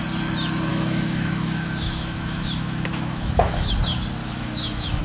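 Steady drone of a Kolb ultralight aircraft's engine as it flies past low, with birds chirping in short falling calls several times. A brief low bump a little over halfway through.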